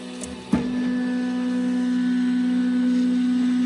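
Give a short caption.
Stepper motors of a homebuilt Prusa i3 3D printer driving its axes during a G28 auto-home.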